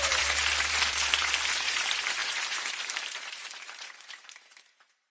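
Audience applause fading out steadily and dying away to silence about five seconds in.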